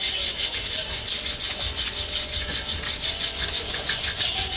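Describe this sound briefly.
A steel wire brush is scrubbed fast back and forth over hot forged iron on the anvil, a rasping scrape that cleans scale off the forge-welded ring.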